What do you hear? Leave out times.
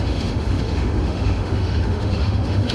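Wind buffeting the microphone outdoors: a steady low rumble.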